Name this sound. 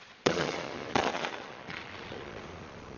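fireworks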